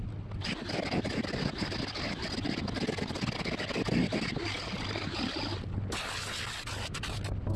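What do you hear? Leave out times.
Electric die grinder (Bitec SGM 906 V-OS) with a cutting bit grinding and trimming fibreglass, a rough, uneven scraping whine.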